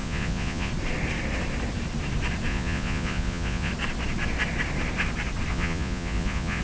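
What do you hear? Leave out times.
A foam dauber tapping and scrubbing acrylic paint onto hardboard in rapid light dabs.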